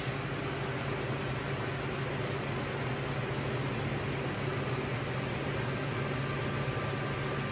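Steady drone of running industrial machinery, with a low hum over a noisy background; it cuts off suddenly near the end.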